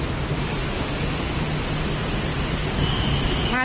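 Steady hiss with a low hum on an open elevated platform. About three seconds in, a steady high whine comes in as a BTS Skytrain pulls into the station.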